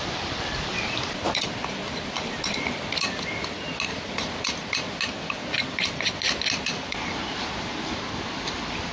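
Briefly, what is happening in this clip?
Hands kneading a moist bulgur mixture in an enamel bowl, a soft steady hiss.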